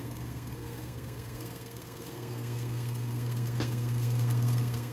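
Steady low hum of a small electric motor, growing louder about halfway through, with a single sharp click near the end.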